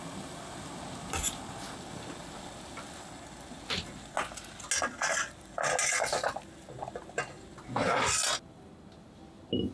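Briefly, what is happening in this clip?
Metal ladle stirring in a metal saucepan of dashi at a simmer, clinking and scraping against the pot with scattered sharp knocks over a low steady hiss.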